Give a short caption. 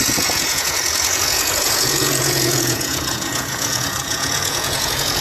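Old Tri-ang and Lima OO-gauge model locomotives running, their motors and worm gears making a steady mechanical grinding, still noisy after the worm gears and axles have been oiled.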